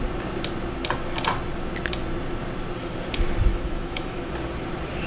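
A handful of faint, irregular computer mouse clicks, with a soft low bump about three and a half seconds in, over quiet room hum.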